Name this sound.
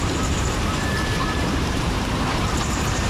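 bird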